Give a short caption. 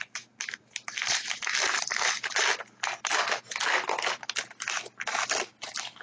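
Foil wrapper of an Upper Deck SPx hockey card pack being torn open and crinkled in the hands.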